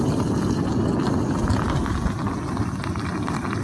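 Chilli con carne and rice heating in a camping pot on a gas canister stove, bubbling softly over a steady low rush with scattered small crackling pops.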